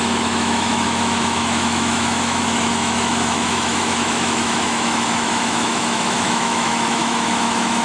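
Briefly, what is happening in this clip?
Engine of a Mount Washington Cog Railway biodiesel locomotive (M7) running steadily as it moves a passenger coach, a constant mechanical drone with a steady low hum.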